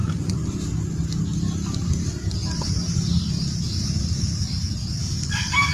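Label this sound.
rooster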